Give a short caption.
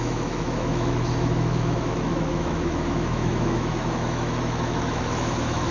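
Two Turbostar diesel multiple units: first the ex-Southern Class 171 pulling out.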